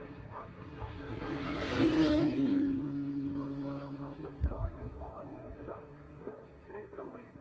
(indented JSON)
{
  "title": "Silverstone Circuit, Towcester, United Kingdom - world endurance championship 2002 ... superstock ...",
  "date": "2002-05-19 12:10:00",
  "description": "fim world enduance championship 2002 ... superstock support race ... one point stereo mic to minidisk ...",
  "latitude": "52.07",
  "longitude": "-1.02",
  "altitude": "152",
  "timezone": "Europe/London"
}